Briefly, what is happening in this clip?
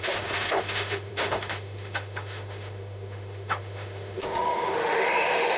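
Light clicks and knocks of an aluminium slat and paper templates being handled and set down on a wooden template board, over a low steady hum.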